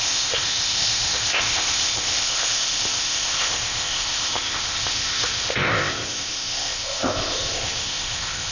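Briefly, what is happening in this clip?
Air-fed spray gun hissing steadily as it sprays underbody coating onto a car's underside, with a few sharp clicks.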